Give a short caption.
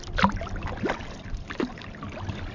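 Kayak paddle strokes in calm water: the blades dipping and splashing.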